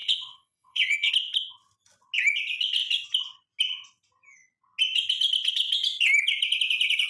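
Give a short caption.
White-rumped shama (murai batu) singing. First comes a run of short, separate whistled phrases.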